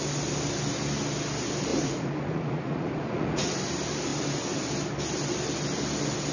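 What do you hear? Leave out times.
Gravity-feed paint spray gun hissing in long bursts as the trigger is pulled for each pass of red base coat.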